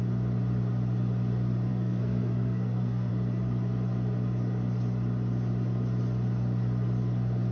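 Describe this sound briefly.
A steady low electric hum that holds one even pitch throughout.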